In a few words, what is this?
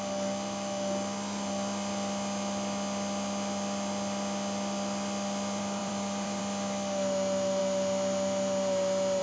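electric motor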